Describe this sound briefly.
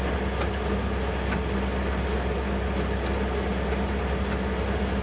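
Miniature railway locomotive's engine running steadily, heard from the cab on the move, a constant low hum without breaks.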